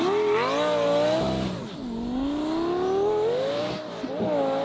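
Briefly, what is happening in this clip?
Twin-turbo Lamborghini Gallardo V10 accelerating hard away from a standstill.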